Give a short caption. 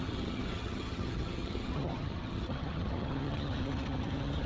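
Excavator diesel engines running under hydraulic load while digging, with a few sharp knocks of the bucket on dirt and rock.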